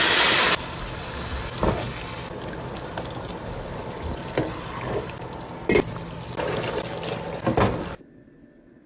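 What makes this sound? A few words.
frying pan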